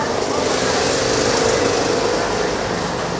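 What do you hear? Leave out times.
Street traffic: a motor vehicle passing.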